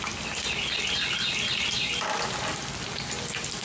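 Eggs frying on a steel plow-disc discada over low heat: a steady sizzle with small crackles, and a brief louder burst of sizzle about halfway through as another cracked egg goes onto the hot disc.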